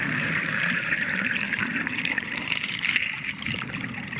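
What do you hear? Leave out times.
Water slapping and sloshing against a Hobie kayak's hull at the waterline.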